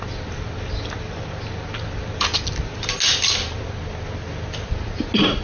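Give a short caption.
A person eating by hand.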